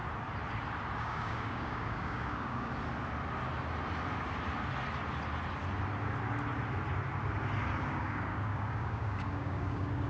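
Steady outdoor background noise with a low hum underneath and no distinct event.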